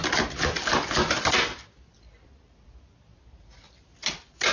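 A deck of tarot cards being shuffled by hand: a fast run of soft clicks lasting under two seconds, then two short flicks of cards near the end.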